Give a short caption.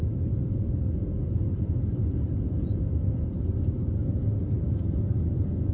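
Airbus A320neo's Pratt & Whitney PW1100G geared turbofan engines at takeoff thrust, heard from inside the cabin over the wing: a steady low rumble with a faint steady tone above it, through liftoff and the initial climb.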